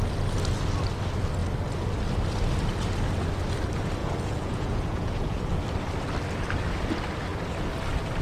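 Steady low rumble of a large ship under way, mixed with wind buffeting the microphone.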